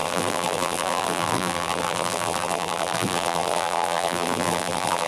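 Batteria alla bolognese ground fireworks: firecrackers going off in rapid, unbroken succession, a dense continuous crackle of small bangs.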